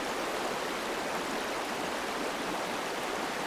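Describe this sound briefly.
Running river water: a steady rush of shallow water over stones and small falls, slowly growing quieter.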